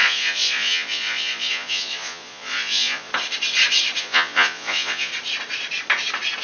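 Chalk writing on a blackboard: a run of short scratching strokes, with a few sharp ticks of the chalk against the board.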